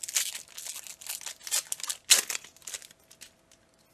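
Foil booster pack wrapper of a Magic: The Gathering pack crinkling and tearing as it is ripped open: a quick string of crackles over about three seconds, the loudest a little past two seconds in.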